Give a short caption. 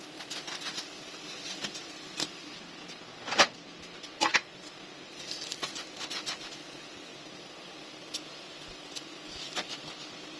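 Paratha frying on a hot iron tawa with a faint steady sizzle, broken by scattered sharp clicks as metal tongs tap and scrape the griddle.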